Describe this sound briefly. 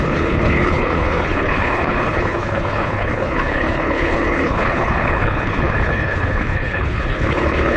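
A 2013 Honda CRF250L's single-cylinder four-stroke engine running under way, its revs rising and falling with the throttle.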